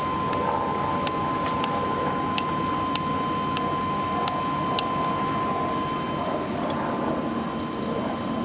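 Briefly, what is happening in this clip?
Helicopter flying overhead.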